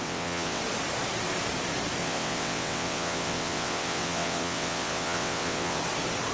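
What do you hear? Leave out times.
Steady rushing water: an even, unbroken hiss with no distinct splashes or calls.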